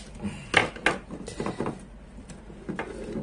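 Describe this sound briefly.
Small clicks and taps of wires and a plastic wall switch being handled.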